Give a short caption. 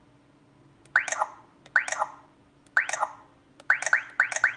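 Touchscreen key-press beeps from a car GPS navigator's speaker, one short falling chirp per tap: about fifteen in all, some single and some in quick runs of three to five as menu icons are tapped.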